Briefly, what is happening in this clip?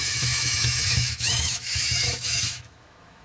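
Lego Mindstorms motors on a radio-controlled rover whirring in repeated bursts, a whine that rises and falls in pitch as the throttle changes.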